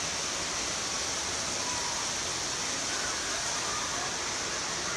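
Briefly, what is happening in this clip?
Steady rushing and splashing of moving water in an indoor water park's lazy river and pool, with faint voices in the background.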